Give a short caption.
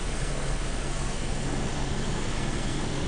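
Eurocopter AS350 B2 Ecureuil helicopter in flight, heard from inside the cockpit.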